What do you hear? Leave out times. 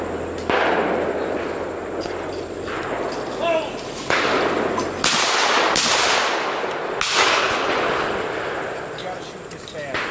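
A series of shotgun shots at clay targets: sharp cracks, some close and loud, others fainter, each trailing a long rolling echo.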